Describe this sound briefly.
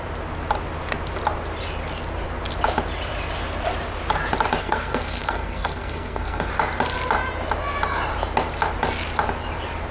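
A person eating a meal of rice and curries: chewing with scattered small clicks and smacks, over a steady low hum.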